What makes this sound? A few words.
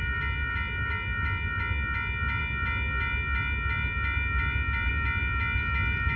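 crossing bell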